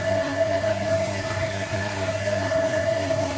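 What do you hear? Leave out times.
Vacuum pump running steadily, holding vacuum on a resin infusion mould. It gives a constant hum with a steady high whine.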